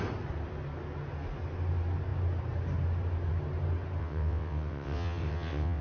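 Vintage Montgomery hydraulic elevator's pump motor running as the car travels up, heard from inside the cab as a low, steady hum that grows stronger about one and a half seconds in.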